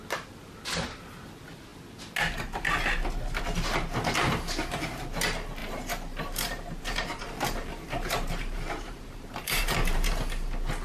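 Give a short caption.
Irregular clicks, taps and scrapes of hands and a screwdriver working inside the opened chassis of a Sony CMT-CP33MD micro hi-fi, undoing the screws that hold the cassette mechanism.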